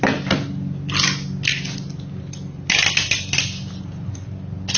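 Sheet of cardstock being shifted on a cutting mat and an aluminium ruler laid across it: a scatter of light paper rustles, taps and clicks, busiest about three seconds in.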